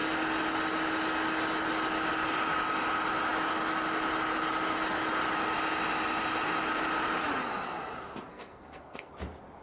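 Heat gun blowing steadily with a constant whine, warming glue to loosen it. It is switched off about seven and a half seconds in and its fan winds down, and a light knock follows near the end.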